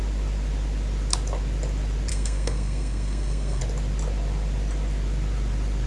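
Computer keyboard keys clicking faintly and irregularly as text is typed, with one sharper click about a second in, over a steady low hum.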